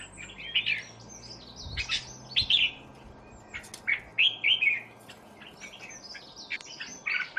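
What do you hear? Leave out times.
Several small songbirds chirping and twittering in dense, overlapping runs of short high calls and trills, with no pause.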